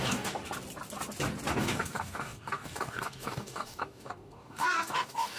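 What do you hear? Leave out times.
Domestic fowl clucking in a pen.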